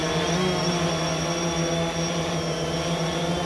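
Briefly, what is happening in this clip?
Diesel locomotive engine running with a steady drone as the train moves away, with a steady high-pitched whine above it.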